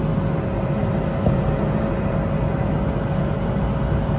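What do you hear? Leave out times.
Steady whoosh of a ventilation fan blowing air through a flexible aluminium duct into a network equipment rack.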